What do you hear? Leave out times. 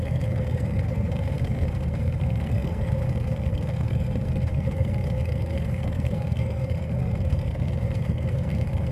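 Julinder Royal XPB75-2008 single-tub washing machine running its wash cycle, its motor humming steadily as it turns the clothes in the water.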